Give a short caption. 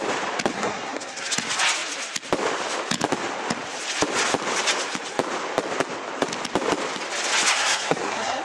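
Fireworks going off in a continuous volley: dense crackling and popping of aerial bursts.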